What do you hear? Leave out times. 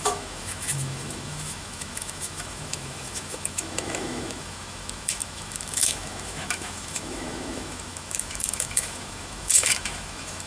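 A metal pick clicking and scraping at the cracked glass edge and soft plastic side frame of a Huawei P10 display module, with crackles as the plastic frame bends. The clicks and scratches are scattered through.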